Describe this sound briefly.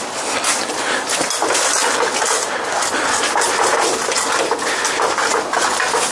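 Ladder rattling and clanking while it is carried, with footsteps crunching on leaves and gravel.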